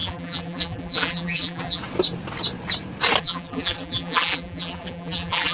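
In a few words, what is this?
bird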